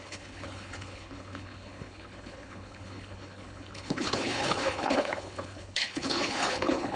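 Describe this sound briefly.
A steady low hum.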